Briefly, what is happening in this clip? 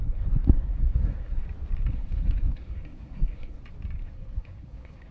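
Wind buffeting the camera's microphone.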